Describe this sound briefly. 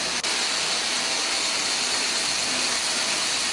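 Steady industrial machine noise from syringe-making and assembly machinery, a dense hiss with a faint whine running through it. Its tone shifts slightly a few times.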